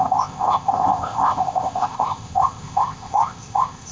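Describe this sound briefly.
Recorded white-breasted waterhen calls played as a lure through a bird-caller speaker.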